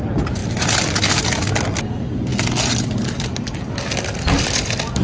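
Plastic bags of packaged salad crinkling as they are handled on the shelf, in three crackly bursts.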